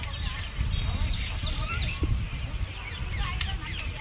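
Many birds chirping and calling at once in a dense, overlapping chorus of short rising and falling notes, over a steady low rumble.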